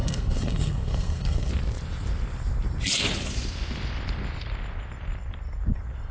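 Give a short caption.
Aerial fireworks going off.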